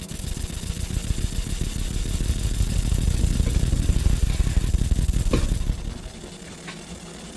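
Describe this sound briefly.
Laser engraver etching a logo into a copper coin: a steady hiss and hum with faint rapid ticking.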